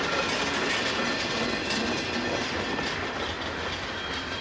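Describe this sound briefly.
Intermodal freight cars of a slow-moving train rolling past close by, steel wheels running on the rails with a loud, steady noise.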